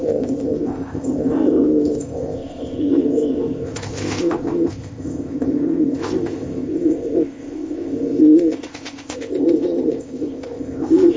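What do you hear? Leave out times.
Indian fantail (lakkha) pigeons cooing over and over.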